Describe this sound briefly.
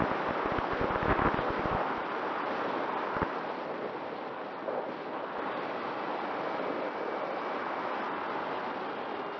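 Wind rushing and buffeting over the microphone of a camera riding on a Mini Talon RC plane in flight. Underneath is a faint steady whine from its electric motor and propeller.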